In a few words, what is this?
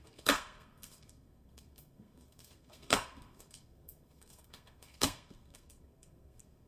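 click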